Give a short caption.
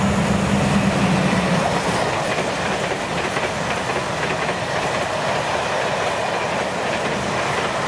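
Long freight train of empty flat wagons behind an SŽ class 541 electric locomotive rolling past: a steady rumble of wheels on the rails with repeated clicks from the rail joints.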